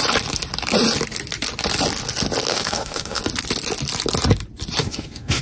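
Foil wrapper of an Upper Deck Marvel Annual trading card pack being torn open and crinkled: dense crackling for about four and a half seconds, then trailing off to a few light clicks.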